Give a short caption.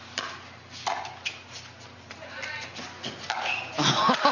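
Pickleball rally.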